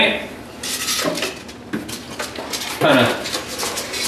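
Styrofoam packing blocks squeaking as they rub against each other and the box while being pulled out of a cardboard shipping box, with crackly rustling and light knocks in between. The loudest squeak comes right at the start, and another about three seconds in.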